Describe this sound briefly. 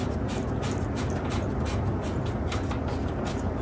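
Hand screwdriver turning a washer-head screw against the hole in a metal PC case frame.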